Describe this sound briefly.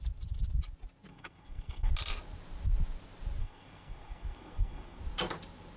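Small clicks, taps and soft knocks of hands working on a 3D printer's print head while unplugging its cable connectors.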